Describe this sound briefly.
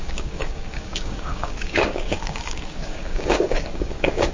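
A person chewing and biting close to the microphone: a boiled cabbage-leaf wrap of spicy pressed chicken-feet slices.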